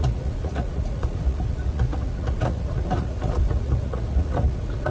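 Irregular light clicks and ticks from the Symphonic 962 record changer's metal mechanism as it is worked by hand, over a low steady hum. The mechanism is stiff, its old lubricant gummed up and in need of oiling.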